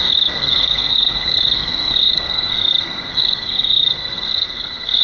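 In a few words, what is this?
cricket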